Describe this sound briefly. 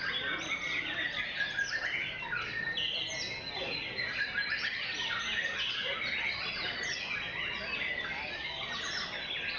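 White-rumped shamas singing in a contest field, many birds at once: a dense, continuous chorus of overlapping whistles, trills and chattering phrases.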